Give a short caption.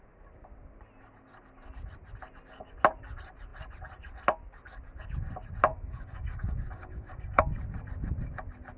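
A machete blade shaving and scraping a thin bamboo stick into a barbecue skewer: a quick, irregular series of sharp clicks and scrapes as the blade strokes along the bamboo.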